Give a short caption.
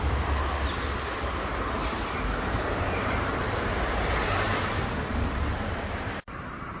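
Rover K-series engine cranking on its starter motor without catching, in several short takes joined by abrupt cuts. It will not fire because the cam timing is 180 degrees out.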